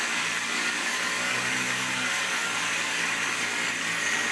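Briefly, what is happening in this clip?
Hydraulic rock drill on a drilling rig's boom, drilling into a rock face with water flushing at the bit: a loud, steady, harsh din.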